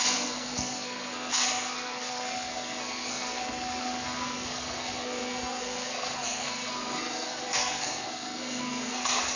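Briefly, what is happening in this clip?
Pit-type gas carburising furnace plant running with a steady hum, broken by about a dozen short, sharp hisses at irregular intervals.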